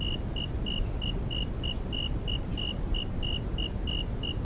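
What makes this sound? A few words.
chirp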